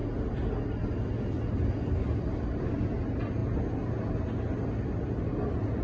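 Steady deep rumble of a New York City subway car running along the track, heard from inside the car.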